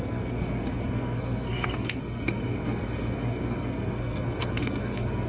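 A steady low hum, with a few light clicks of oracle cards being handled about two seconds in and again near the end.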